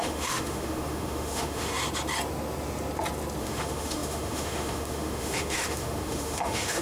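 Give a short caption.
Chef's knife chopping through stacked slices of deli ham on a wooden cutting board: irregular knocks of the blade hitting the board, in short clusters with pauses between, over a steady low hum.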